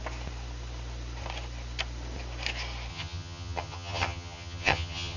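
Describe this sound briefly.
Pages of a small paper album booklet being turned and handled: scattered soft rustles and crisp paper clicks.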